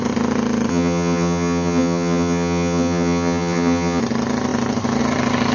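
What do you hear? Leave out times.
Cison L4-175 miniature inline four-cylinder four-stroke engine running steadily on nitro glow fuel.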